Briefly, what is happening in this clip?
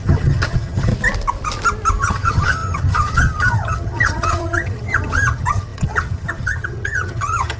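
Three-week-old rough collie puppies squeaking and whimpering in a rapid run of short, high calls as they jostle and nurse, with some lower grunting calls and a few soft thumps.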